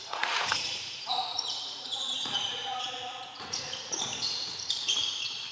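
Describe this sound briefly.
Live basketball game sound in a gymnasium: a basketball dribbled on the hardwood court, with players' voices calling out across the hall.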